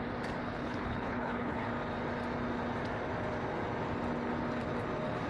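Steady mechanical hum: constant low and mid tones over an even background rush, with a few faint ticks.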